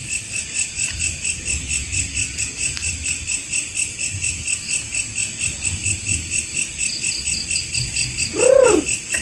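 Crickets chirping in a steady, even pulse of about four chirps a second. A brief voice-like sound rises and falls near the end.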